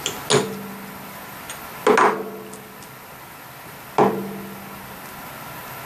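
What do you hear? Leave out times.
Two-piece metal injection mold handled by hand.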